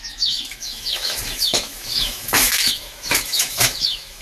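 Rustling and scuffling with several sharp knocks, from puppies rooting through raw meat and paper in a cardboard box. Quick, high chirps repeat throughout.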